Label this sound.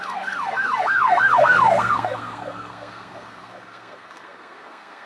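siren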